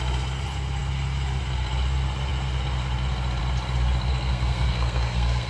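Crawler bulldozer's diesel engine running steadily as it pushes soil, a continuous low drone.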